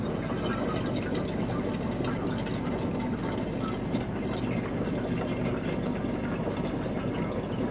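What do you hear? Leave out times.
Phytoplankton culture running in a thin steady stream into a glass demijohn, splashing and frothing as it fills the bottom of the vessel.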